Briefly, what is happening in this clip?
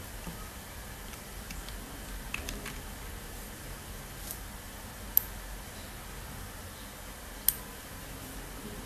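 A few sharp computer mouse clicks over a steady low background hum.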